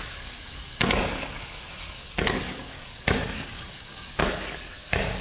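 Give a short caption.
Roman candles firing.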